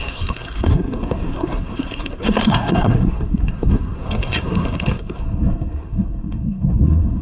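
Knocks and rattles of a landing net and gear being handled in a fishing kayak, with a cluster of louder sharp knocks about two and a half seconds in.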